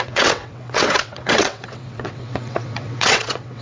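Nerf dart blaster firing: six short, sharp shots, a quick run of five and then one more near the end.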